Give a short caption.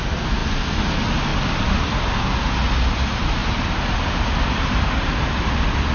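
Steady road traffic noise with a low rumble from motor vehicles on a city street.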